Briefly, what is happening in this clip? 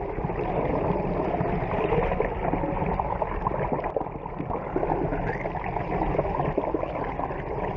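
Muffled underwater water noise from a camera held below the surface: water rushing and gurgling against it, with a steady low rumble underneath.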